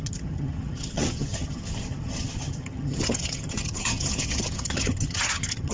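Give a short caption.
Plastic packaging crinkling and cardboard rustling as goods are handled and packed into a cardboard shipping box, with scattered knocks.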